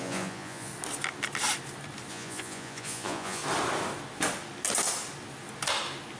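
Knife cutting through a slab of raw pork belly on a stainless-steel worktop, with a few sharp knocks on the steel and a rougher slicing stretch near the middle. A steady low hum runs underneath.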